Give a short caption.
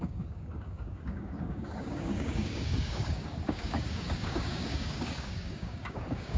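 Small steam tank locomotive passing close by.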